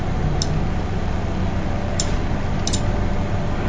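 Three faint computer mouse clicks over a low, steady background hum.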